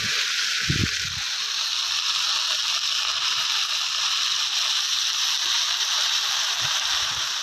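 Diced vegetables, chicken fillet and mushrooms frying in butter in a hot cast-iron kazan: a steady sizzle. A brief low thud comes about a second in.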